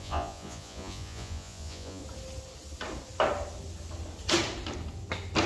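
Irregular knocks and clatters of fiber-cement (Hardie) planks being pushed and tapped into place in a metal gate frame, the plank fitting tightly. The knocks are sparse at first and come louder and closer together in the second half.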